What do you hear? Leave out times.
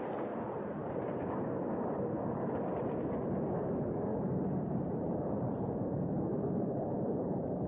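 Heavy, continuous gunfire crackling across a city.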